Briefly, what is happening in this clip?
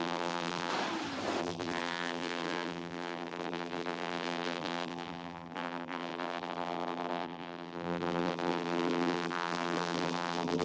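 Rally cars driven hard, engines revving and rising and falling in pitch through repeated gear changes as they pass, one after another.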